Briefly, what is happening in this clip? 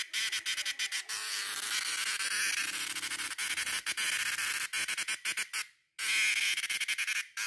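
A large cicada held in the fingers gives a loud, harsh rattling buzz in long stretches broken by short gaps.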